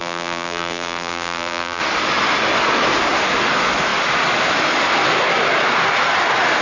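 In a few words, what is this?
jet airliner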